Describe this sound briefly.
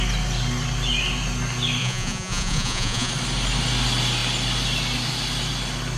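Wildlife ambience over a low steady drone.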